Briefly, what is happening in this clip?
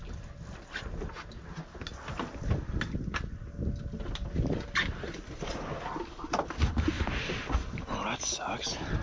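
Indistinct voices mixed with knocks and clatter from handling gear and buckets aboard a small boat.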